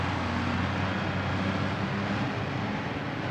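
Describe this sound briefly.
Log skidder's diesel engine.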